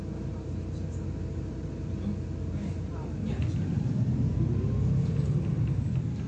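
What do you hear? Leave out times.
Single-decker bus's diesel engine and running gear heard from inside the passenger cabin.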